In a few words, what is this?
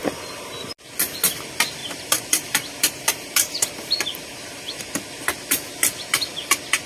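knocking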